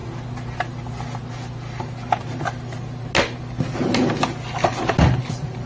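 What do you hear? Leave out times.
Handling noise of a plastic power strip and its cable being turned over in the hands.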